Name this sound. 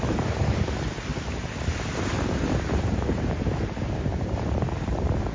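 ocean waves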